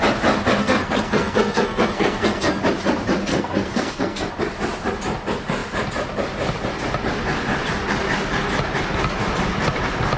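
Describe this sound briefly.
Steam locomotive working hard as it approaches, its exhaust beating in a fast, even rhythm.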